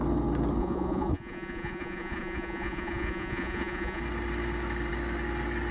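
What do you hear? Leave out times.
Fast, irregular typing on a Royal Kludge RK71 mechanical keyboard with red linear switches: a dense run of key clacks over a steady background hum.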